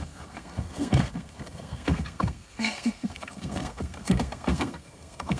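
Handling noise: shoes and an elastic bungee cord with hooks knocking and rustling against the inside panel of a van's back door as the cord is stretched over them. Light, irregular knocks and scuffs.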